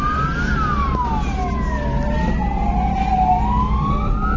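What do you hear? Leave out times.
Ambulance sirens wailing, two tones rising and falling slowly out of step with each other, over the steady rumble of engine and road noise inside the vehicle.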